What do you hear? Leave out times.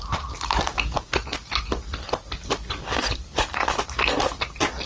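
Close-miked chewing of a sausage salad bread roll: a run of small, irregular crunches and mouth clicks.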